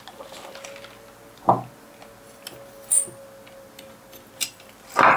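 Metal rods and an aluminium profile rail knocking against a wooden desktop as they are handled and set down: a knock a little under two seconds in, a small click, then a louder knock about five seconds in.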